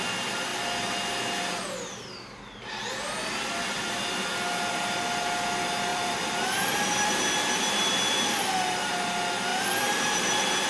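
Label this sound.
vacuum cleaner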